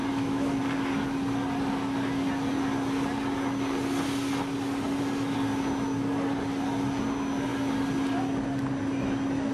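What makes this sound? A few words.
stuffing machine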